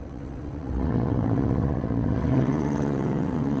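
A motor vehicle engine running close by. It swells about a second in and then holds a loud, steady, deep note.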